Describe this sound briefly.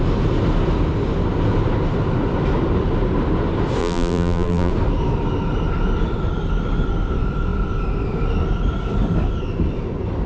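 New York City subway train running with a steady loud rumble.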